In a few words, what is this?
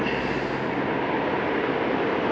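machine hum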